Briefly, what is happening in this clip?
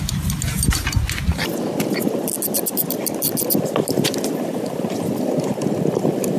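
Socket ratchet clicking and metal tools scraping as a motorcycle's frame oil drain plug is loosened.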